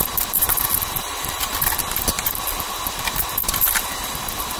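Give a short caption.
Scattered light clicks and taps of small round typewriter-key letter discs being shifted and set down on cardboard, with a pen tracing around them.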